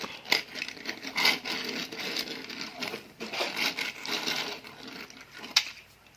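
Metal die-cast toy cars being handled and moved about on a plastic tabletop: irregular rubbing and scraping with small clicks, and one sharp click about five and a half seconds in.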